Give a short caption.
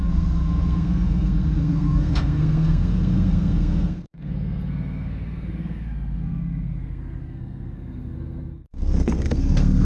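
Off-road 4x4 engines running and revving at low speed while crawling over rock, in several short clips that cut off abruptly between them.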